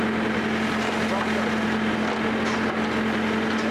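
New Holland backhoe loader's diesel engine running steadily under load while the machine digs and dumps soil.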